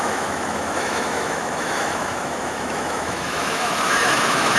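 Steady rushing noise of an approaching Amtrak passenger train mixed with wind on the microphone, growing louder near the end as the train draws closer.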